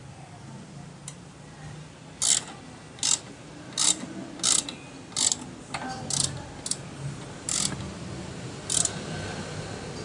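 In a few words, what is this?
ratchet wrench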